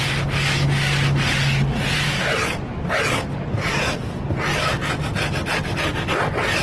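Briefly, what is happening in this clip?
Hand file and sanding block rasping back and forth along the edge of a foam blank, shaving and smoothing a bevel.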